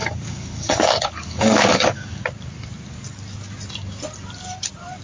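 Snails and crabs tipped out of a net trap into an aluminium basin: a few knocks, then a short clattering rattle of shells on the metal about two seconds in. Faint bird chirps follow near the end.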